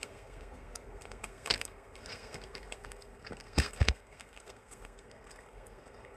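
Handling sounds while weighing powder: a plastic bag rustling, with a few sharp knocks, two loud ones in quick succession near the middle.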